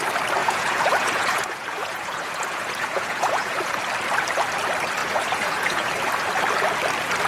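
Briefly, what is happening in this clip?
Water from a spillway waterfall pouring steadily into a koi pond, a continuous splashing rush.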